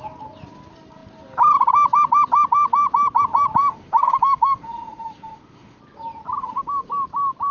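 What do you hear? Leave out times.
Zebra doves calling.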